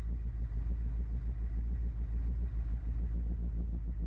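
Twin-turbo 400 cubic inch Windsor-style V8 in a Ford Mustang idling steadily, heard from inside the car; the owner says it is running very rich ("fat") at idle.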